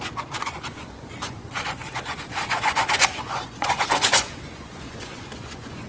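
A hand tool scraping oil and cold wax paint across heavy oil paper, in three spells of scratchy strokes about one and a half, two and a half and three and a half seconds in, after a few light ticks.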